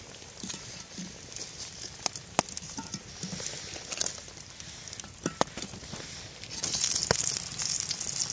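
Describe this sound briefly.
Food sizzling as it cooks, with scattered clicks and knocks of cooking utensils.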